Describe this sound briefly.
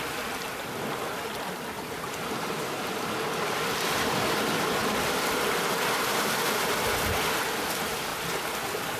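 Small ocean waves washing up a sandy beach.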